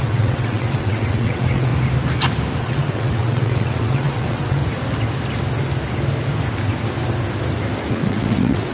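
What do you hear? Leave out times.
Steady high-pitched drone of insects in the surrounding farmland, continuous and even, over a low rumble of background noise.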